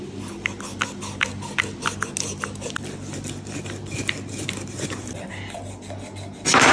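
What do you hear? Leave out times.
Knife cutting open a sturgeon's belly: a run of short, crisp clicks and snips as the blade slices through the skin, over a steady low hum.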